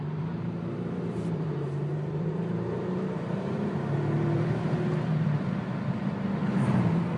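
2003 Toyota Camry engine humming at a fairly steady pitch while the car is driven along, heard from inside the cabin over tyre and road noise.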